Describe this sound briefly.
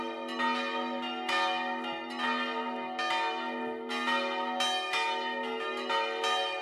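A peal of several swinging church bells ringing together at close range, their strikes overlapping and the hum tones sustaining between them. This is most likely the full ring of the tower's four bells, tuned b¹–e♭²–f²–b², which range from about 345 kg down to 44 kg.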